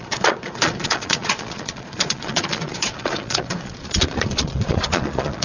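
Dime- to quarter-sized hailstones pelting a car's roof and glass, heard from inside the car: a rapid, irregular patter of sharp clicks and knocks over a low rumble.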